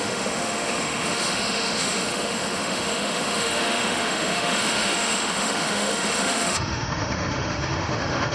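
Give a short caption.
Helicopter with a shrouded (fenestron) tail rotor, its turbine and rotor running steadily as it lifts off.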